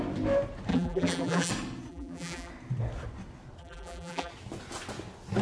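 Stainless steel exhaust pipes knocking and scraping as the rear section is pushed into its hanger and its pipe ends are slid into the cross pipe's sealed ball-and-socket slip joints. A burst of clunks comes between a half and one and a half seconds in, followed by lighter scattered knocks.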